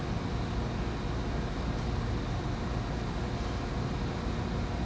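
Steady low engine rumble of heavy demolition machinery running without a break, with no distinct crashes or impacts.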